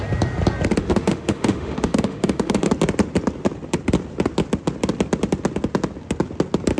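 Aerial fireworks crackling: a rapid, continuous string of sharp pops and bangs, several a second, that starts about a second in and keeps going.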